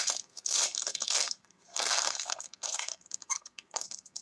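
Foil trading-card wrapper crinkling and crackling as it is peeled off a card by hand. The loudest crackles come in a few bursts over the first two seconds or so, then thin out into smaller crackles.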